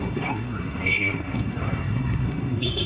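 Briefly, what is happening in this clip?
Young people's voices in short bursts of talk and exclamation over a steady low rumble of street traffic.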